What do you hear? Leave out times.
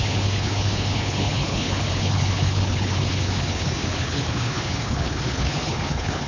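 Sand-dredger pump engine running steadily with a low drone, over the rush of a water jet and wet sand slurry being sucked up the suction pipe.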